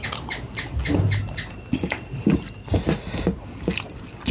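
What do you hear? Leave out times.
Close-up eating sounds: wet chewing and lip-smacking, with many short clicks. Fingers squelch through rice and fish curry on a steel plate.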